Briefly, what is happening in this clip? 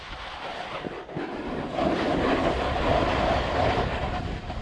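Skiing or snowboarding gear sliding and scraping over packed snow on a run down a slope, with wind rushing over the microphone.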